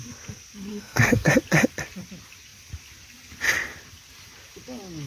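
A dog whining softly in short bouts, wanting to play, with a falling whine near the end. A few louder short breathy sounds come in around a second and a half to one and a half seconds in.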